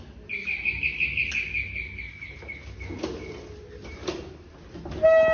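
A high, fluttering chirp-like tone drifts slightly down over about two seconds, with a few clicks. About four and a half seconds in, a plastic party horn (a vuvuzela-style baaja) sounds one loud, steady blare.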